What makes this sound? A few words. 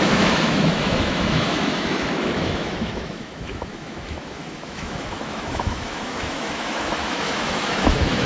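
ocean waves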